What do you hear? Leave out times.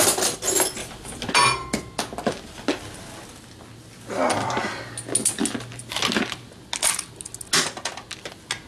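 Small metal parts and tools clinking and knocking on a steel workbench while the rocker shaft nut is fitted to an aluminium Harley-Davidson Sportster Ironhead rocker box.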